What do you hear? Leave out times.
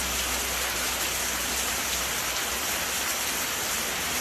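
Steady rain falling, an even hiss with scattered drop ticks.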